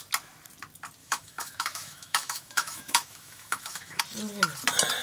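Kitchen utensils knocking and clicking irregularly, several sharp hits a second, with a short voice-like call about four and a half seconds in.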